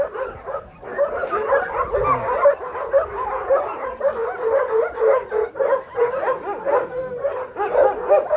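Many dogs in shelter kennels barking and yipping at once, high-pitched barks overlapping without a break.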